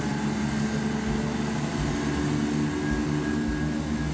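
Class 170 Turbostar diesel multiple unit's underfloor diesel engines running under power as the train slowly accelerates, a steady drone with several low tones.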